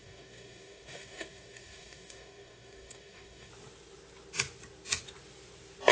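Handling sounds at a metal fly-tying vise: faint rustling of thread and material work, then two sharp clicks close together and a louder double knock near the end, over a faint steady hum.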